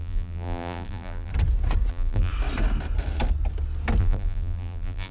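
Alpine head unit's casing and its wiring harness knocking, clicking and scraping against the Holden VE Commodore's plastic dash as the unit is worked into the opening and its wires are pushed through, with scattered sharp knocks over a low rumble.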